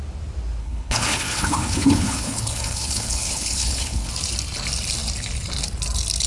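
Water spraying from a watering can's rose and pattering onto soil and plant leaves, starting about a second in and running steadily. A short knock about two seconds in.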